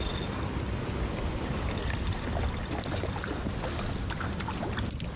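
Steady rush of flowing water, with scattered small clicks and one sharp click a little over four and a half seconds in.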